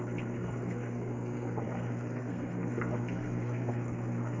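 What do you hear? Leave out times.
Aquarium filter pump running steadily with a low hum, its return water trickling and splashing into the tank.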